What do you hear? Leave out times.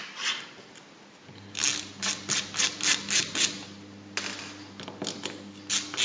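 Screwdriver backing small screws out of a hard drive in its carrier.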